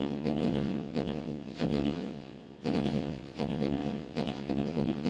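Fireworks going off: a run of sharp bangs from bursting shells, several a second, with a brief lull a little before halfway and then a dense cluster of bursts.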